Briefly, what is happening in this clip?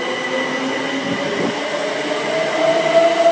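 c2c Class 357 Electrostar electric multiple unit pulling away from the platform. Its traction motors whine in rising tones as it gathers speed.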